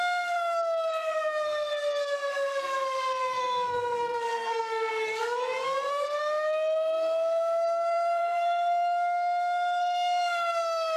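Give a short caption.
Pole-mounted rotating outdoor tornado warning siren sounding a wailing tone for a tornado drill.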